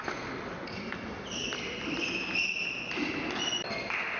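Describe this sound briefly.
Table tennis rallies: a celluloid-type ball clicking off rubber-covered bats and the table in quick strings of strokes, with short high squeaks and voices around a large hall.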